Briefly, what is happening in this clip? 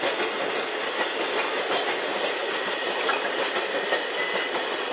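Freight train of container flat wagons rolling past at speed: a steady rumble of steel wheels on rail.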